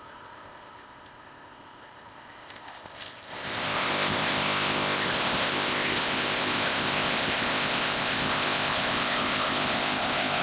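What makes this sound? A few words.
stream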